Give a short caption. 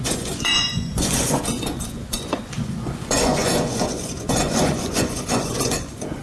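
Long-handled metal pan knocking, scraping and clinking on the burning coals of an open fire while its contents heat.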